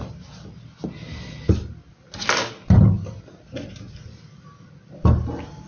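Trousers being moved across a table with a short fabric rustle, and several dull knocks. The loudest come about two and a half seconds in and again near the end, as a clothes iron is put down on the trouser leg to press the hem.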